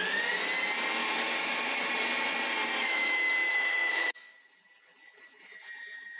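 Electric meat grinder switching on and running, its motor whine rising in pitch over the first second and then holding steady while onion and meat are pushed through the mincing plate. About four seconds in the sound drops suddenly to a much fainter steady hum.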